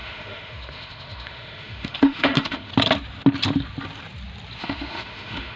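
Freshly caught fish flapping in a plastic bucket with a little water, giving a quick cluster of thumps and wet slaps against the bucket. It starts about two seconds in and lasts under two seconds.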